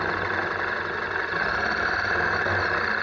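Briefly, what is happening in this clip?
KTM 1190 Adventure's V-twin engine running steadily while the motorcycle is ridden.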